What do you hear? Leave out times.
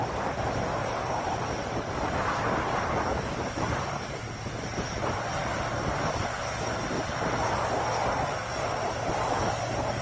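C-130 Hercules four-engine turboprops taxiing past one after another: a steady turbine whine over a propeller drone, swelling and easing as each aircraft goes by.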